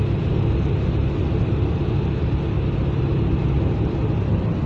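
Steady low road and engine drone inside the cabin of a moving passenger van.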